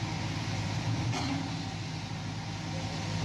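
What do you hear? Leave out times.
Kobelco hydraulic excavator's diesel engine running steadily.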